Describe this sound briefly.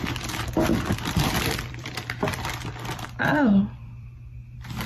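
Plastic-wrapped ingredient packets crinkling and rustling as they are handled.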